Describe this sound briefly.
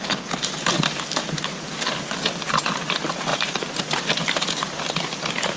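Horses' hooves walking on a rocky, gravelly trail: an irregular run of sharp clicks and knocks from shod hooves striking stones and scuffing gravel.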